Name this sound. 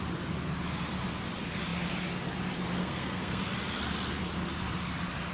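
airplane engine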